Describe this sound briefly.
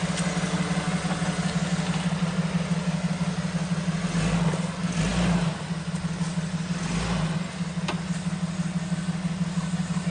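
Jeep Wrangler YJ engine running steadily at low revs as the lifted Jeep crawls slowly over rough ground.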